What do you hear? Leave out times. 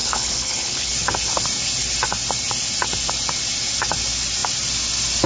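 Frozen chopped onion and pepper mix sizzling in hot oil on browned rice and vermicelli: a steady hiss with scattered pops and crackles, as the ice and moisture turn to steam.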